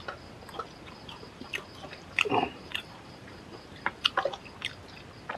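A man chewing a mouthful of food close to the microphone: soft, scattered wet smacks and clicks of the mouth, with one louder, longer mouth sound a little under two and a half seconds in.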